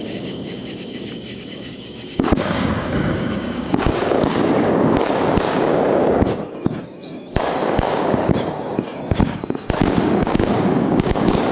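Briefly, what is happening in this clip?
Fireworks going off: sharp bangs with a dense crackle between them.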